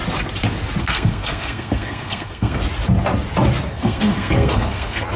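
A series of irregular soft knocks and clicks in a small room, with one brief sharper click near the end.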